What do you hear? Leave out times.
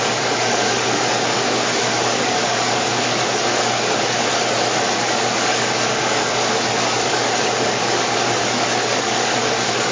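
Mini rice mill's husking machine running steadily: an even mechanical rush with a constant low hum underneath.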